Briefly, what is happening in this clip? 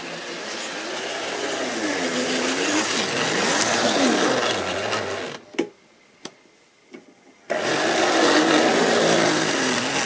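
Tri-ang model train running on its track: the locomotive's small electric motor whirrs and the wheels clatter over the rails, with a low pitch that sways up and down.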